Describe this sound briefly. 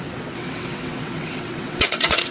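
Small coloured aquarium gravel poured from a glass bowl into an empty clear fish tank.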